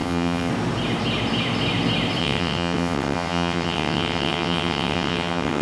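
A bird's rapid pulsing call, given twice, each series about two seconds long.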